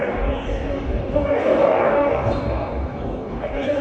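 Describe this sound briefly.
Indoor handball game in a large, echoing sports hall: the ball bouncing on the wooden floor, short high shoe squeaks, and players calling out.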